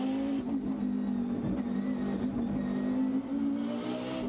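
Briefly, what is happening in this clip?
Volvo S60 race car's engine revving hard as it pulls away.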